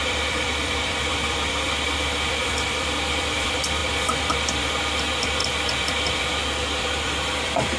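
Steady hiss with a low hum, a few faint ticks in the middle, and one hard knock near the end as the plastic measuring cup is set down on the wooden counter.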